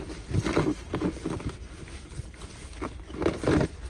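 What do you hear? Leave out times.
Irregular small taps, scrapes and crunches of a plastic water jug and its red plastic cap being handled against a gravel floor, over a steady low rumble.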